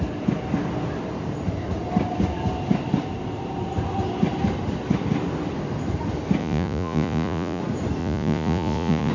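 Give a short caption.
Electric limited express train pulling out and passing close by: wheels clacking repeatedly over the rail joints, with a faint whine that rises slowly in pitch as it accelerates.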